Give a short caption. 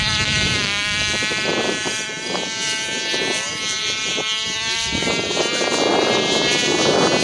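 Cox .049 glow engine of a small RC biplane in flight, a high buzzing whine whose pitch rises and falls as the plane flies past and turns. Wind buffets the microphone underneath.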